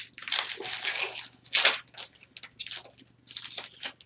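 The wrapper of an Upper Deck hockey card pack being torn open and crinkled by hand: a run of irregular crackles, loudest about two seconds in, thinning out toward the end.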